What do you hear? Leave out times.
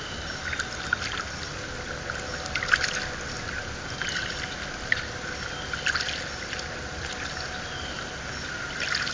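A canoe paddle dipping and dripping in still lake water.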